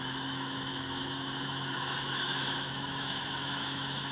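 Jet ski engine running at a steady pitch as it pumps water up the hose to a flyboard, mixed with the rushing spray of the flyboard's water jets.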